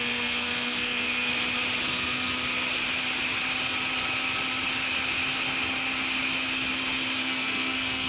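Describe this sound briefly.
Suzuki Katana motorcycle with a Super Combat aftermarket muffler, ridden at a steady pace.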